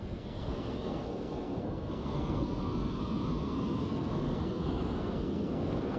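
Ocean surf breaking and washing up the beach in a steady rush that swells about half a second in, with wind buffeting the microphone.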